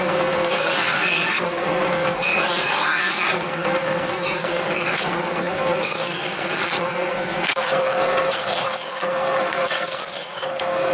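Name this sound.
power tool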